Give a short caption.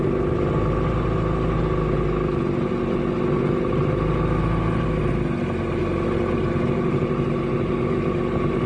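Small boat engine running steadily at an even speed, as when trolling a lure.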